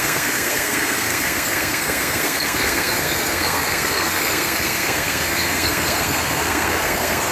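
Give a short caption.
Small stream rushing and splashing over rocks in small cascades.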